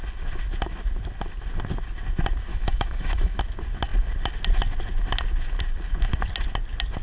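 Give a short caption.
Jostling and rubbing noise of a GoPro camera strapped to a Staffordshire bull terrier's back as the dog moves: a constant irregular clatter of knocks over a low rumble.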